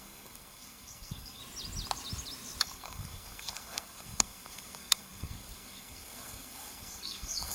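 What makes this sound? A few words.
bird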